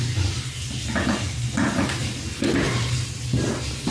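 A power plug and its cord being handled and pushed into a wall outlet: a few small clicks and knocks, the loudest a little past halfway.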